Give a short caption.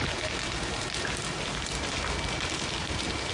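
Building fire crackling and popping irregularly over a steady rushing noise.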